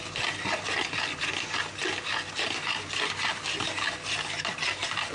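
Small wire whisk beating egg yolks in a plastic measuring jug: a quick, uneven run of light clicks and scrapes, several strokes a second, as the wires hit the jug's sides.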